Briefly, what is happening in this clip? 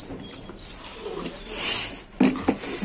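Eating sounds: chewing and mouth smacking on wild olives (heiyai), with a metal spoon clicking against a glass bowl. The sounds come as scattered short clicks.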